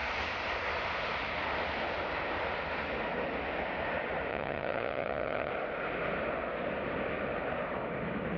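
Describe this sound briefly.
Ilyushin Il-62 freighter taking off, its four rear-mounted jet engines at takeoff power.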